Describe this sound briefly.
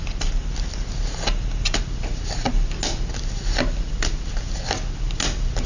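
Tarot cards being handled and shuffled.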